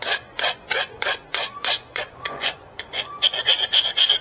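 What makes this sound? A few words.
hand file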